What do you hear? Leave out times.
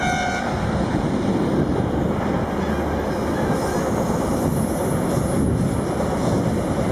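WAG-5 electric locomotive sounding its horn.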